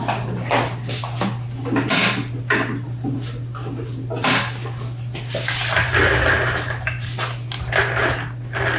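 Scattered knocks and clicks of objects being handled, with two sharp knocks about two and four and a half seconds in and a stretch of rustling near the end, over a steady low hum.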